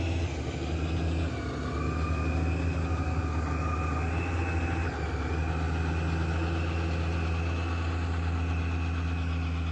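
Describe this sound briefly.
John Deere 6210R tractor's six-cylinder diesel engine running steadily under ploughing load.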